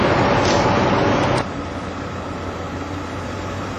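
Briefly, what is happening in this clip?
Outdoor background noise.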